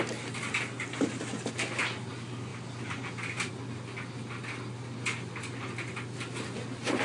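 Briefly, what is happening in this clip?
A dog's paws scrabbling and padding on carpet in scattered short taps and scuffs as it chases a laser dot.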